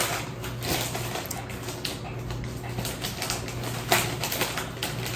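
Plastic snack packet being opened and handled: a scatter of light, irregular crinkles and small clicks.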